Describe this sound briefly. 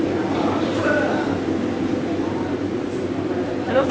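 Steady hum of commercial kitchen equipment.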